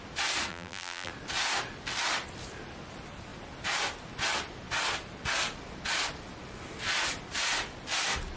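Wave brush bristles stroking through wet, shampoo-lathered hair: short swishes about two a second, in three runs of five strokes with brief pauses between.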